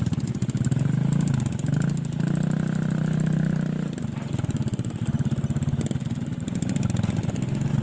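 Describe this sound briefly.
Small motorcycle engine running at riding speed, its pitch drifting up and down a little as the throttle changes.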